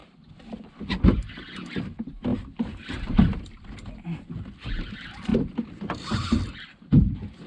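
Water slapping against a small boat's hull in irregular low thumps, with splashing in between.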